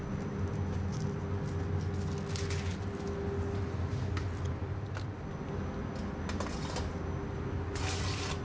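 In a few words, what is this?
kitchen equipment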